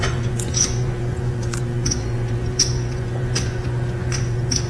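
Clay poker chips clicking together as a player handles a stack of them at the table: a dozen or so faint, sharp clicks at uneven intervals, over a steady low hum.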